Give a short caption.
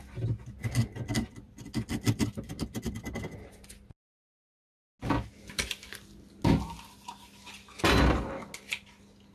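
Metal tool working at the mouth of a rusted steel bayonet scabbard, trying to open a gap for penetrating oil where the blade is rusted fast.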